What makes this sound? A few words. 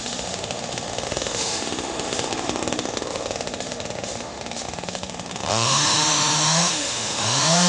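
chainsaw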